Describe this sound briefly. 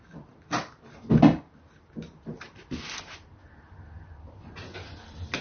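Small hand driver working the screws of a little wooden frame: scattered clicks and taps of the metal tool on screw heads and wood.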